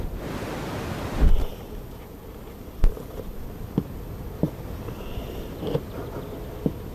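Wooden beehive parts being handled as a honey super is set on and its cover lowered: a rustle ending in a wooden thump about one and a half seconds in, then a sharp knock and several lighter wooden knocks.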